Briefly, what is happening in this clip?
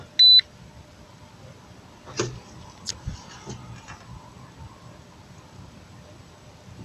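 Handheld Zurich ZR13 OBD-II scan tool beeping.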